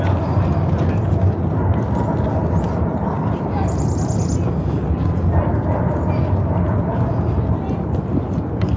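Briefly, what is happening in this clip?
Footsteps of someone walking on a paved path, over steady outdoor city background noise with faint distant voices.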